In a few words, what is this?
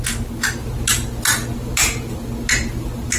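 plastic packet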